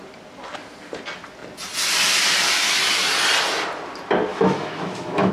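Running water hissing into a stainless steel kitchen sink for about two seconds, starting and stopping sharply, then a few sharp knocks of the steel crosses against the sink as they are wiped with a cloth.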